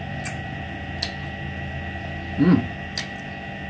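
A few light clinks of a metal fork and spoon against a ceramic bowl while eating, with a short hummed "mm" from the eater about two-thirds of the way through. A steady electrical hum underlies it.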